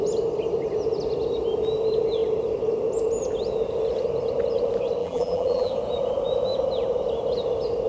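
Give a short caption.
Birds chirping, with a thin steady high tone running under them.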